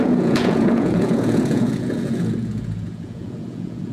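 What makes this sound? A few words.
car exhaust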